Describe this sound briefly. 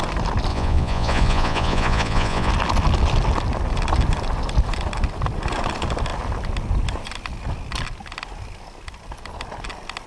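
Mountain bike clattering and rattling as it descends a rocky trail, its tyres knocking over loose stones in quick, uneven succession.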